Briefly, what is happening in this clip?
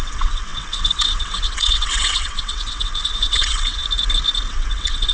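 Wind rumbling on the microphone, with scattered faint clicks and ticks from the fishing rod and reel as a carp is wound in to the bank.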